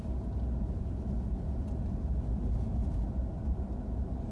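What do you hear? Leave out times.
Steady low road and engine rumble inside a four-wheel-drive vehicle's cabin while driving.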